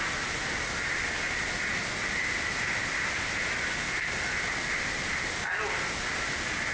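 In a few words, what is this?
hiss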